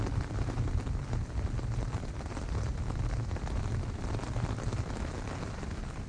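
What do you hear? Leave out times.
Heavy rain pattering steadily on an umbrella overhead: a dense, even hiss of countless drop hits.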